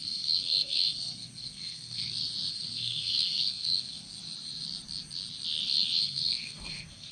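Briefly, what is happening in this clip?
Frog chorus.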